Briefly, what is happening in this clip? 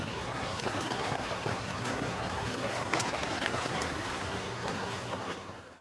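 Ocean surf.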